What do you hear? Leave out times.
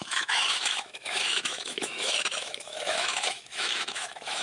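Powdery ice being chewed close to the microphone: a continuous dense crunching and crackling.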